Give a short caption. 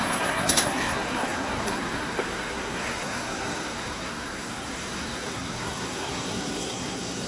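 Road traffic: vehicle noise swells to a peak and fades away.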